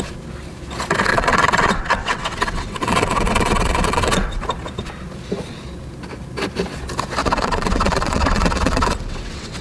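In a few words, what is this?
scraping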